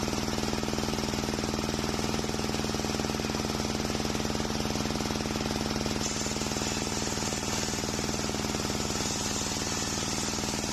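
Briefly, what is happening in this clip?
Large circular saw blade of a homemade sawmill running steadily with a constant hum.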